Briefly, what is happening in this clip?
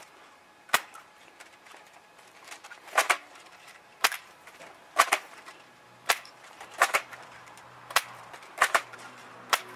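AK airsoft rifle shots.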